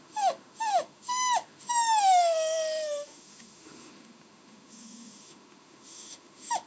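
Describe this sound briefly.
Young puppy whimpering in a string of short squeaks that fall in pitch.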